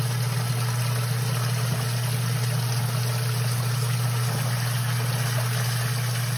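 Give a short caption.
Electric sump pump running in its pit with a steady low hum over the sound of water.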